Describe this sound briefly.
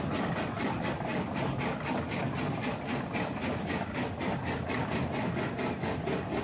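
Bull-powered gear toka machine running: its iron gearbox and fodder cutter make a steady, fast, evenly repeating clatter.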